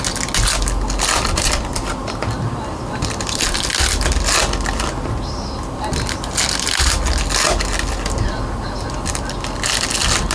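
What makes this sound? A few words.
card pack wrapper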